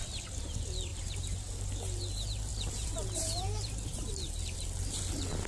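Farmyard fowl calling: hens clucking in short, curving calls over many quick, high, falling chirps from other birds, with a sharp click just after the start.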